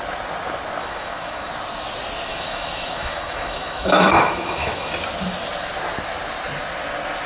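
Papri (flour-dough discs) deep-frying in oil on low heat: a steady sizzle. About four seconds in comes a sharp metal clatter, the loudest sound, followed by a few lighter clinks as a slotted metal turner stirs the discs in the pan.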